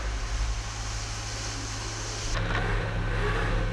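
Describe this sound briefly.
Horizontal CNC mill drilling steel with a 2.5-inch modular insert drill: the spindle runs under heavy load over a steady hum, with the hiss and splash of high-pressure through-tool coolant spraying inside the enclosure.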